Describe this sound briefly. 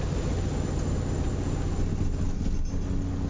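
Heavy truck's diesel engine running steadily under load, heard from inside the cab, over tyre noise on a wet road.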